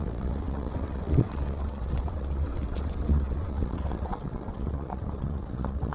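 A vehicle driving slowly along a dirt track: a steady low engine and tyre rumble with scattered knocks and rattles, one louder knock a little under one and a half seconds in.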